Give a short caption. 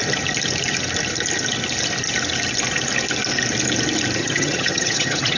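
Aquarium air bubbler: a stream of bubbles rising and breaking at the water surface, a steady bubbling and trickling with many small pops, over a steady low hum.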